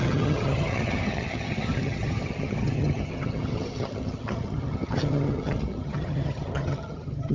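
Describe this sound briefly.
A minivan driving along a dry dirt road, its engine and tyre noise growing as it passes and fading as it drives away.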